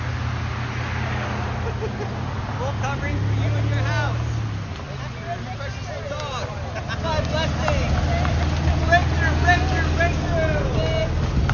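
Cars crawling past close by one after another at walking pace, their engines running low with a steady hum. People's voices call out over them, getting louder from about six and a half seconds in.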